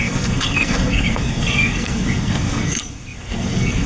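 Outdoor ambience with birds chirping over a low steady rumble, and a few handling clicks, the loudest about three seconds in, followed by a brief drop in level.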